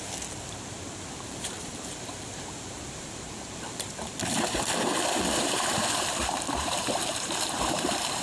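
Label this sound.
dog splashing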